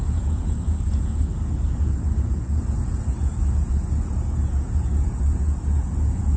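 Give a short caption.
Summer outdoor ambience: insects trilling in a steady high-pitched drone, over a low, uneven rumble of wind on the microphone.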